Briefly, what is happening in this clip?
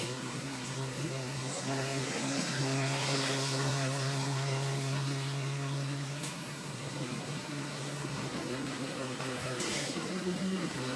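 A steady engine hum with even low tones.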